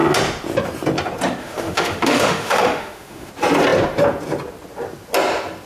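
Window regulator and motor assembly being handled and fitted inside a truck's steel door shell: irregular metal clunks, knocks and scrapes, the loudest hits about two, three and a half and five seconds in.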